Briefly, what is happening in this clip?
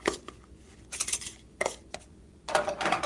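Small plastic containers of glitter and sequins being handled, opened and tipped out over a tray of slime: scattered sharp clicks and short rattles in several clusters.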